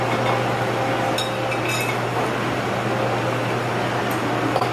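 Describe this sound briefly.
A few light clinks of metal chopsticks against a ceramic bowl.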